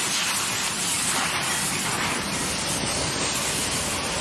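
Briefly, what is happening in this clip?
A freight train smashing into a semi-truck trailer on a level crossing.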